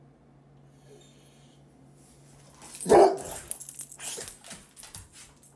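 A pit bull-type dog barks loudly about two and a half seconds in and again at the very end: demand barks for more food at an empty bowl.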